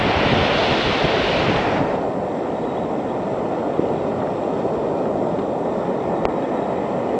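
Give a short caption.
Ocean surf breaking and washing up a sandy beach: a steady low rush.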